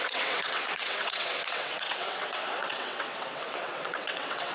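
Celluloid-style table tennis balls clicking off tables and bats in a rally, sharp ticks about three a second over the first two seconds, then fainter and more scattered, with faint voices underneath.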